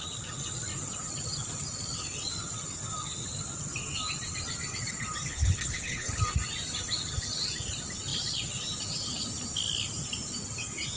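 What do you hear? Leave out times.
Insects chirring steadily: a high, even buzz with a fast, very high pulsing above it.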